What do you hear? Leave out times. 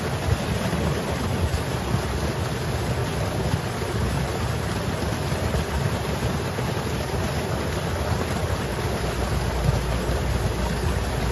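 A small stream of water pouring down a cut in a muddy bank, a steady rushing splash.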